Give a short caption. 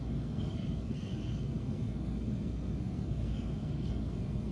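Interior of a Breda 2000-series Metrorail car pulling out of an underground station and running into the tunnel: a steady low rumble.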